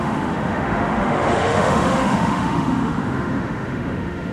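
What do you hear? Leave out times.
Jet airliner passing close by: the engine noise builds into a loud whining rumble, and its pitch falls as the plane goes past.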